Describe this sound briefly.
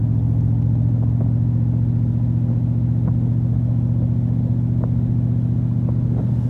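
1974 Corvette Stingray's V8 engine running as the car cruises, heard from the open cockpit with no top on.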